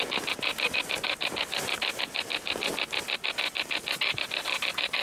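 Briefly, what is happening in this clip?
Hack shack spirit box radio sweeping through the stations.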